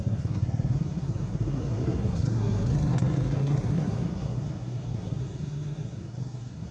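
A motor vehicle engine running with a low rumble that grows louder about halfway through and then fades away, as it passes. A single sharp click about two and a half seconds in.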